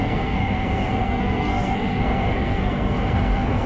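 Inside a Bombardier C30 metro train running on the track: a steady low rumble from the wheels and running gear, with a steady electric whine at several pitches from the traction drive.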